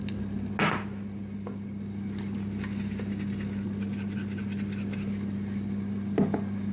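Salt and pepper being shaken over eggs cooking in an electric multi cooker: a sharp knock about half a second in and a softer one near the end, with faint fine ticking in between, over a low steady electrical hum.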